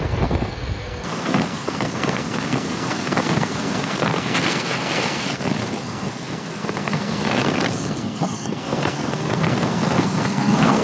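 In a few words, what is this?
motorcycle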